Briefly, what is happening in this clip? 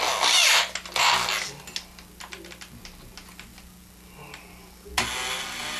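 Ryobi power drill drilling into a bike frame tube to widen a pilot hole for an internal cable.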